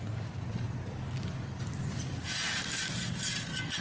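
A shovel blade scraping through sandy soil as dirt is piled up; it starts about two and a half seconds in, after a faint, quiet stretch.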